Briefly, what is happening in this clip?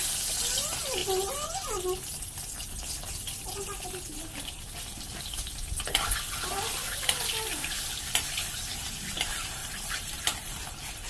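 Boiled eggs frying in hot oil in a metal wok, a steady sizzle that slowly grows quieter, with occasional light clicks as a spatula turns them in the pan.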